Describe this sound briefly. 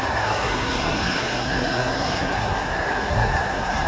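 Small motorcycle engine riding in traffic, its pitch rising repeatedly as it revs up and dropping back between gears or off the throttle.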